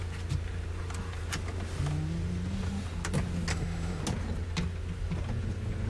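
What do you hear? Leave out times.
Sharp plastic clicks and knocks, about half a dozen, as a BMW X5 door trim panel is handled and fitted back onto the door, over a steady low hum.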